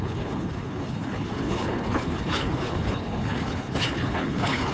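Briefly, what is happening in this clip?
Empty timber stake wagons rolling past close by: steel wheels rumbling and clattering over the rail joints, with short high wheel squeals.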